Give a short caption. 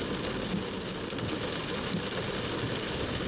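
Heavy rain falling steadily on a car's roof and windscreen, heard from inside the moving car.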